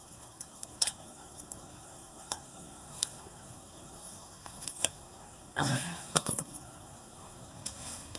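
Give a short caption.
Irregular clicks, taps and rustles of hands handling a tower CPU cooler and its small mounting parts.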